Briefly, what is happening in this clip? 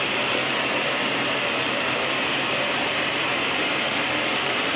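Steady, loud rushing of gas burners: the glass studio's glory hole firing, with a propane hand torch heating the glass at its mouth. A faint steady hum runs under it.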